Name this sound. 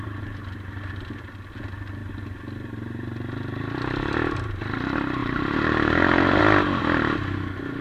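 dirt bike engine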